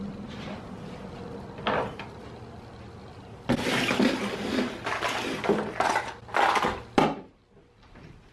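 A cardboard box and its contents handled on a tabletop: scraping, rustling and several knocks. It ends about seven seconds in with a single sharp thud, the loudest sound here, as a knife is jabbed into the box lid.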